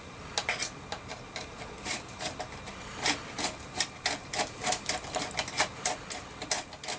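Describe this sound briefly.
Phillips screwdriver backing screws out of a metal detector's plastic control housing: a run of small, irregular clicks and ticks as the driver turns and is regripped.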